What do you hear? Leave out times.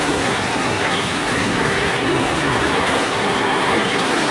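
Several race car engines running around a short paved oval, heard as a dense, steady din.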